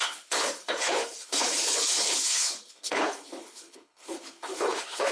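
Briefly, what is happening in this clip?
Clatter, rubbing and knocking of a large sheet of 10 mm plywood being carried and handled.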